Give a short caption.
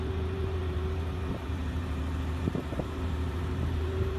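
Caterpillar 330CL excavator's C-9 diesel engine and hydraulics running steadily while the upper structure swings.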